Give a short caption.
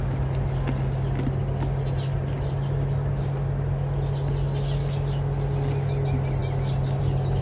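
Garden ambience with birds chirping now and then over a steady background noise.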